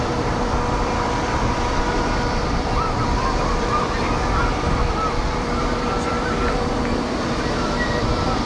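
Large car ferry's engines running with a steady low hum at the quay, wind rumbling on the microphone over it.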